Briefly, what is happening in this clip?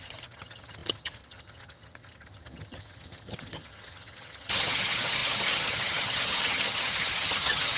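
Chicken leg steak frying in a pan, sizzling with scattered crackles. A few sharp clicks come first.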